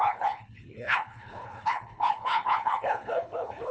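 Small dog barking in quick runs of sharp, high-pitched yaps, about a dozen in all, with a short pause about a second in.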